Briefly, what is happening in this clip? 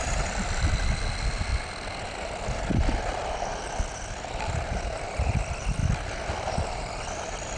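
RC car running on tarmac.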